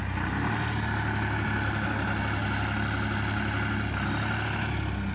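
John Deere farm tractor's diesel engine running steadily under load, pulling a heavily loaded sugarcane trailer on a chain, with an even low engine hum.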